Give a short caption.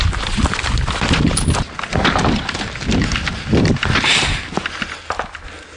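Assault-rifle gunfire.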